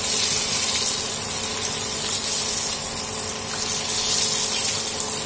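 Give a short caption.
Battered snapper fillets deep-frying in hot oil.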